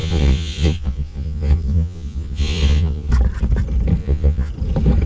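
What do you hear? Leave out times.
Wind buffeting the microphone of a bike-mounted action camera on a moving road bike, a steady gusting low rumble, with the tyres rumbling and knocking over the textured concrete road.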